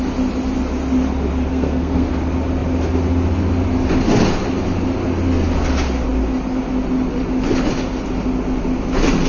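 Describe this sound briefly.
Inside a city bus moving slowly through traffic: a steady engine rumble and hum.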